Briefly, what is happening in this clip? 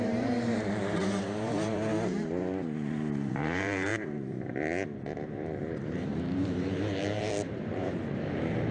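Youth racing ATV engine running hard, its pitch rising and falling with the throttle over rough dirt track.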